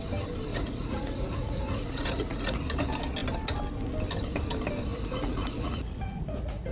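Thick béarnaise sauce (egg yolks and butter) being stirred in a stainless steel saucepan over low heat: a wet, scraping stir with sharp clicks of the utensil against the pan, busiest in the middle, stopping about six seconds in.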